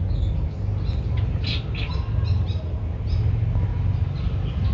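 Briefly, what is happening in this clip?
Birds chirping.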